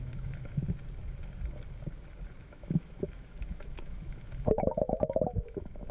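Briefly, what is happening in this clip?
Sea water rumbling and gurgling around the camera.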